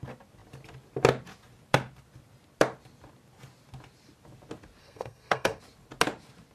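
The plastic clips of an ASUS Vivobook A513EA's bottom panel snap into place as the panel is pressed down onto the laptop. It gives a string of sharp clicks, about six or seven at irregular intervals.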